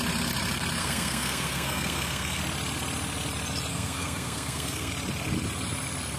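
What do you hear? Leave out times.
An engine running steadily with a low, even throb.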